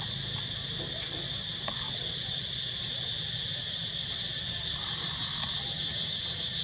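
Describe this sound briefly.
Steady, high-pitched drone of insects, pulsing finely and evenly, over a steady low rumble.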